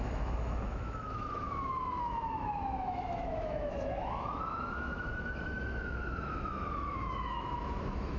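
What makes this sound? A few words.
siren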